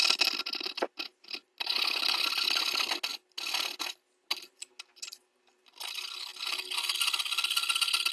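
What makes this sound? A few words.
saw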